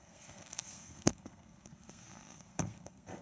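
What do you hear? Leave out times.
A handful of short sharp clicks and taps over faint background noise.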